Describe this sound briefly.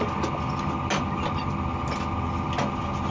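Steady mechanical hum made of several held tones.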